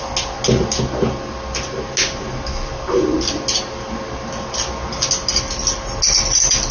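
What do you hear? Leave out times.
Light metal clicks and taps from a small screwdriver working a screw in an aluminium RC skid plate.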